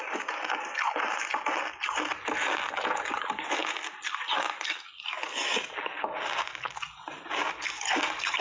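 A person chewing crunchy block ice, close to the mouth. It is a dense run of crackling crunches with a few short pauses between bites.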